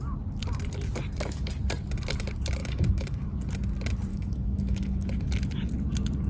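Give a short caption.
Cats eating, their food crunching as a rapid run of crisp clicks.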